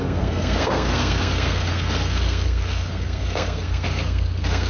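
Clear plastic wrapping on a chair backrest crinkling and rustling as it is handled, with a few louder crackles.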